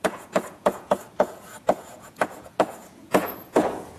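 Chalk writing on a blackboard: a quick run of sharp chalk taps and strokes, about three a second, with the two loudest strikes near the end.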